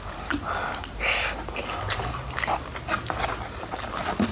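Close-up chewing and crunching of food topped with hot Cheetos, with small fork clicks against the container and one sharper click near the end.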